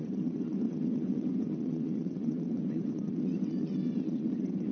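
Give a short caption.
Steady drone of a jet airliner's engines and rushing airflow heard from inside the passenger cabin during the climb after takeoff: a loud, even, low rumble.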